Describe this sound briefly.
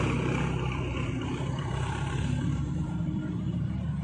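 Diesel tractor engine running under load as it pulls a loaded trolley through mud.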